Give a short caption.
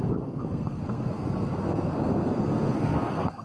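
Wind buffeting the microphone over choppy water lapping the shore.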